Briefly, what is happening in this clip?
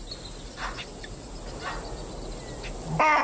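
Wild animals' alarm calls.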